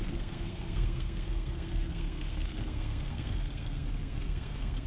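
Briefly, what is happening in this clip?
Steady cabin noise of a car driving in heavy rain: low road and engine rumble with a steady hum, rain on the windshield and roof, and tyres hissing on the wet road.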